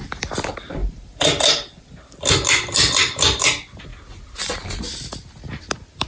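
Ceiling fan pull-chain switches being worked: sharp clicks with the metal bead chains rattling, in several quick clusters, then a few single ticks near the end.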